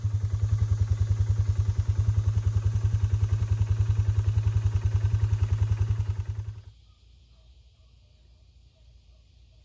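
Four-wheeler (ATV) engine idling with an even, fast pulse, fading out about six and a half seconds in. Faint chirping follows.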